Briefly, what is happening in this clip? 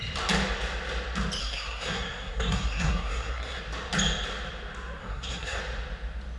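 Squash rally: the rubber ball knocking sharply off rackets, the front wall and the wooden court floor.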